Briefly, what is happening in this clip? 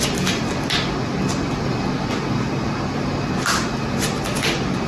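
Sleeved trading cards being handled and set down on a playmat.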